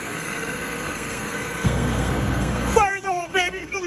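Carlin oil burner running on an open bench: a steady motor and blower hum with a faint whine, joined about two seconds in by a deeper rumble as the flame burns. From about three seconds a man's voice talks loudly over it.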